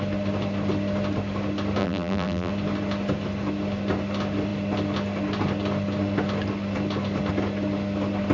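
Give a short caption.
Kogan front-loading washing machine on a quick wash.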